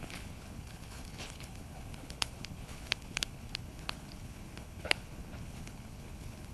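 Wood campfire crackling steadily, with a handful of sharp pops in the middle, the loudest about five seconds in.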